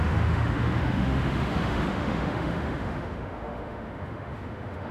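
Steady rush of road traffic. It fades to a quieter, duller hush about three seconds in.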